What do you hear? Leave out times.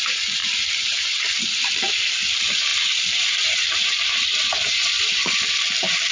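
Fish pieces frying in hot oil in a metal kadai, a steady sizzling hiss with small crackles, as a spatula turns them with light scrapes and taps against the pan.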